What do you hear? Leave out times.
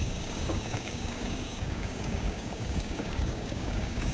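Wind rushing over the microphone of a camera on a moving mountain bike, mixed with the rumble and rattle of the bike rolling over a dirt trail.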